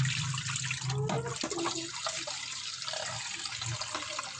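Tap water running and splashing over lemongrass and a metal pot being rinsed in a tiled sink, with a single sharp knock about a second in. The flow stops near the end.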